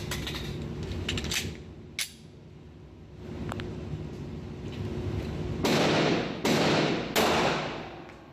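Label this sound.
gunshot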